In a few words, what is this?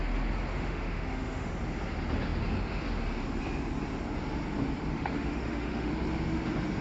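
truck engine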